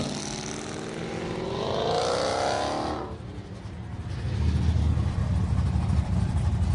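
A car accelerating hard away, its exhaust note rising in pitch for about three seconds before fading. From about four and a half seconds in, a pickup truck's loud, deep exhaust rumbles close by as it pulls out.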